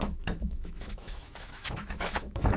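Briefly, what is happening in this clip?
Hands rubbing and smoothing the glossy pages of a magazine, with a run of small taps and crinkles.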